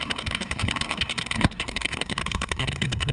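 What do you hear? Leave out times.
Electric airsoft rifles, an SRC G36c and a G&G GR16 CQW, firing on full auto.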